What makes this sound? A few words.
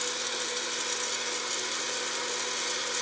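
electric motor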